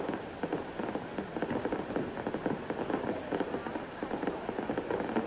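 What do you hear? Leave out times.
Fireworks crackling: a dense, continuous patter of many small pops with no single big bang.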